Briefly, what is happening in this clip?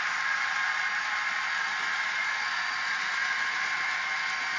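N scale model train with DCC sound running: a steady, even hiss with a few faint steady tones through it and no clear beat.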